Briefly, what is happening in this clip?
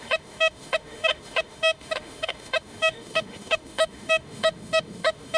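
XP Deus II metal detector giving its high tone, tone 3 of the General program, as the coil sweeps over a coin buried about 23 cm deep.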